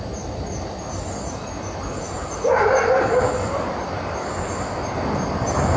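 Crickets chirping in a faint, high, pulsing trill at night. About halfway through, a louder sound starts suddenly and fades over a second or so.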